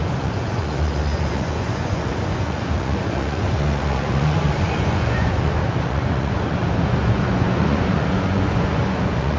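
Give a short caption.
Street traffic noise: a steady low rumble of vehicle engines and passing cars.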